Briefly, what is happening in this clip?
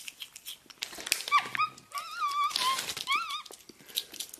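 A capuchin monkey crunching veggie straws and rustling the snack bag.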